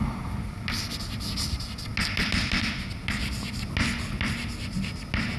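Chalk writing on a blackboard: a string of sharp taps and short scratches at irregular intervals, bunched together around the middle, as words are chalked.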